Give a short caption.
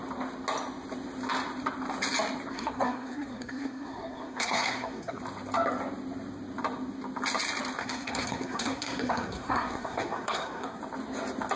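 Plastic dog puzzle toy clicking and knocking irregularly as a pit bull puppy noses and pushes at its moving parts to get the treats out.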